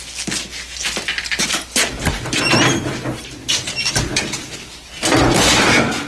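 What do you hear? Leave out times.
Irregular thuds and knocks with some clatter, as things are banged and moved about inside a wooden shack.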